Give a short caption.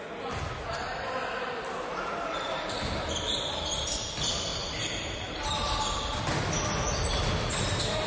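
Basketball being dribbled and bounced on a hardwood court, with players' voices calling out, echoing in a large gym.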